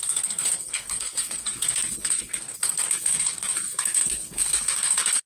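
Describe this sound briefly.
Rapid, irregular clicking and tapping on a hardwood floor, like fast typing.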